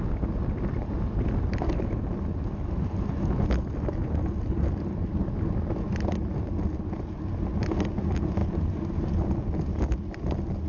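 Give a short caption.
Wind buffeting the microphone with a steady low rumble of road noise while riding a road bicycle. A few sharp clicks are scattered through it.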